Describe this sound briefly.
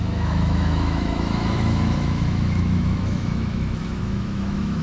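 Light rustling and crinkling of plastic wrapping with small clicks.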